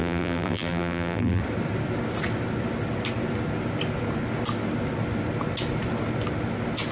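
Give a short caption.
Eating sounds from someone working through saucy chicken wings.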